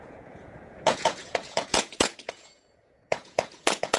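Pistol shots fired in rapid strings during a practical-shooting stage: about six shots in just over a second, a short pause, then four more near the end.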